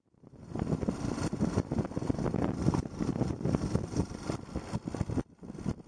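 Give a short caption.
Yamaha XT250's single-cylinder four-stroke engine running under way, mixed with choppy wind noise on the microphone. The sound drops out briefly several times.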